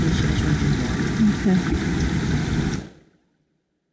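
Steady rushing of a mountain creek, with a few brief voice sounds about one and a half seconds in. The sound cuts off into silence about three seconds in.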